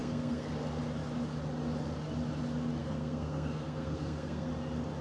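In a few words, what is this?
engine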